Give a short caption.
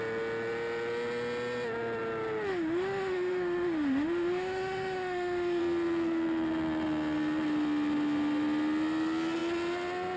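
Onboard sound of a 2008 Yamaha YZF-R6's 600 cc inline-four engine at high revs on a racetrack, its pitch rising and falling with the throttle and gear changes.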